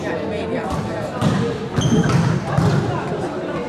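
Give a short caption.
Indoor volleyball in a large sports hall: irregular sharp thuds of a volleyball being bounced and struck, under the players' and onlookers' voices calling and talking.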